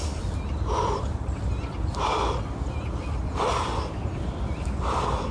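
A man breathing hard from the exertion of shrugging a heavy log: short, forceful breaths about every second and a half, one with each rep.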